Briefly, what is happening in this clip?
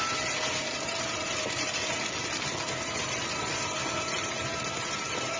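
Plastic color sorter machine running: a steady machine hiss with a few faint whining tones over it.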